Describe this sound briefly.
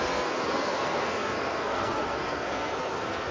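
Storm wind over a rough sea: breaking waves and wind making a steady rushing noise.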